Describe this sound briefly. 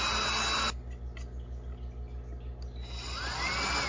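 Cordless drill boring a shallow, wider counterbore hole into a pine board so the screw head can sit inset. It runs in two short bursts, each winding up with a rising whine.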